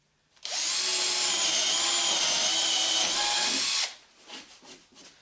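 Cordless drill with a 6 mm bit boring through a board: it starts about half a second in, runs steadily with a motor whine for about three and a half seconds, and stops.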